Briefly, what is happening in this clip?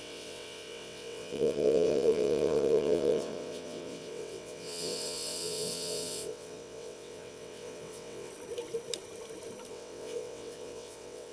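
Underwater recording.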